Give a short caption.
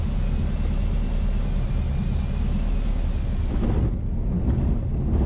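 Single-engine light aircraft heard from inside the cockpit: steady engine and airflow noise through the landing flare.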